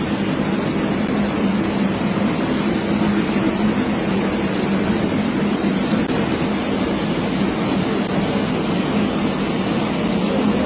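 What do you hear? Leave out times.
Water released from the opened Mullaperiyar dam rushing and churning past in a steady, even rush.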